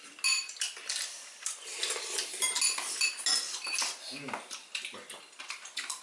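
Chopsticks and spoons clinking and tapping against ceramic bowls while eating, a scatter of sharp, short clinks, some with a brief ring.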